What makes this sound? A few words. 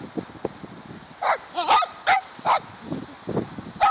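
dog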